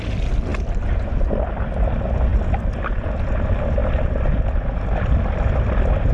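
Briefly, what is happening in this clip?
Steady, muffled rush of churning water and outboard propeller wash heard through a GoPro's waterproof housing held underwater behind a moving boat. It begins abruptly as the camera plunges in.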